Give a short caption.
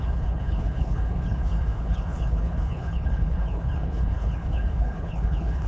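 A consist of BNSF diesel locomotives rumbling low and steady as it moves slowly through a rail yard. A faint steady whine sits above it.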